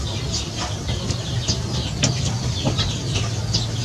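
Small birds chirping, short high falling chirps repeating about two times a second, faint in the background.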